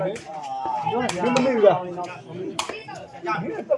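A sepak takraw ball being kicked back and forth in a rally: several sharp smacks a second or so apart. Spectators talk throughout.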